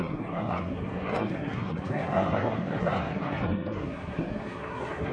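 Yak-52 aerobatic plane's nine-cylinder M-14P radial engine and propeller running as a steady drone during an aerobatic display, slightly fainter over the last two seconds.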